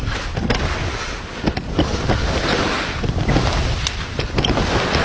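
Wind buffeting the camera's microphone: a loud, steady rushing rumble with scattered knocks and clicks.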